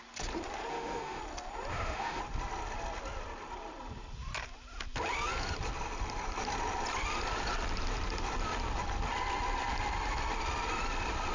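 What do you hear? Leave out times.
Traxxas X-Maxx RC monster truck's brushless electric motor and drivetrain whining, the pitch rising each time it accelerates, over a steady rumble of tyres and chassis on a rough dirt track.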